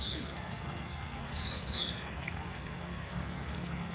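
Steady high-pitched insect drone, as of cicadas or crickets, with a few short high chirps in the first two seconds over a low rumble.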